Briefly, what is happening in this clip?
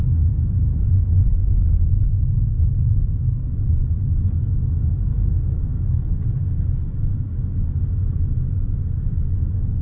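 A Citroën car driving at town speed, heard from inside the cabin: a steady low rumble of engine and tyre noise.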